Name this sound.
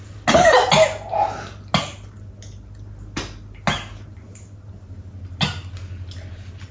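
cough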